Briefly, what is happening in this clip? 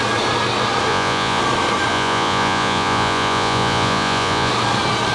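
8-inch walk-behind drum floor sander running steadily while sanding hardwood floorboards: a constant motor whine over a rushing hiss of the abrasive drum on the wood.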